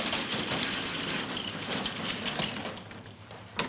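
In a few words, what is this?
mechanism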